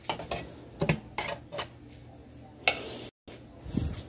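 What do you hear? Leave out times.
Light clinks and knocks of kitchen utensils and dishes being handled: a few spaced-out clicks.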